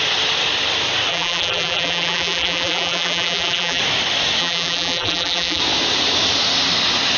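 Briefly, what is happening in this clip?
Heavy rain falling steadily on a wet road, mixed with the hiss of car tyres through surface water. Engines pass now and then.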